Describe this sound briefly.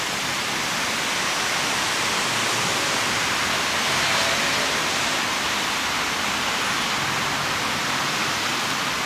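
Steady city street ambience.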